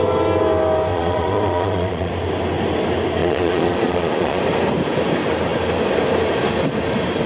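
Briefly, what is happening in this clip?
Freight train led by EMD SD40-2 diesel locomotives passing.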